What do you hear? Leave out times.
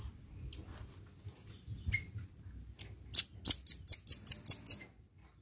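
Velvet-fronted nuthatch calling: a few single short, high chips.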